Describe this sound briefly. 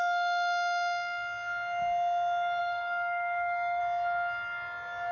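Federal Signal 2001-130 rotating siren sounding a steady, single-pitch alert tone during its monthly test. The tone swells and fades in loudness as the horn turns toward and away.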